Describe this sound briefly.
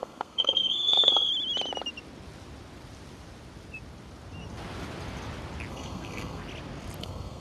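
Albatrosses calling in a nesting colony.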